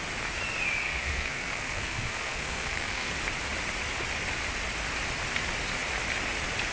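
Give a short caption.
Steady loud hiss of outdoor noise on the nest camera's microphone.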